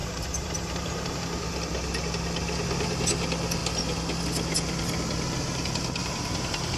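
Caterpillar D4H crawler dozer's diesel engine running at a steady pitch, with a few sharp clanks in the middle.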